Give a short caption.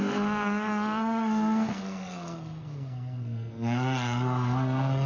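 Peugeot 306 rally car's engine revving hard, its pitch climbing and dropping again and again as the car brakes, shifts and accelerates through a tyre chicane and tight turns, with tyres squealing.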